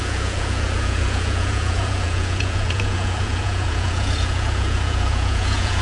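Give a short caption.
Floodwater rushing in a swollen urban stream after heavy rain.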